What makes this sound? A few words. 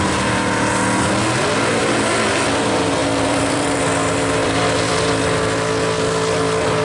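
car engine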